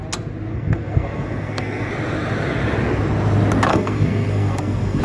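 Light clicks and knocks of hand work on the plastic air-filter housing and intake hose clamp, with a sharper click about four seconds in, over the steady low hum of a running vehicle engine.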